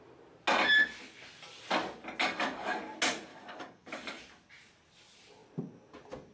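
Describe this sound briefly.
Kitchen clatter.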